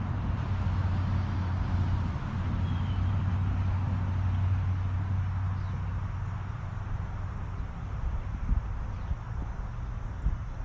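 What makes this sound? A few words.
ambient noise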